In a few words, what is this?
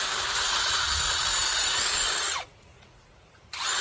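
drill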